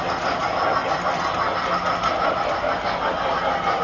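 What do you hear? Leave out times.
Tinplate toy electric trains running on metal track: a steady metallic rolling rumble and motor whir.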